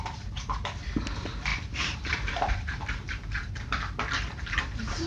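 A dachshund chewing a piece of ice, a string of irregular crunches.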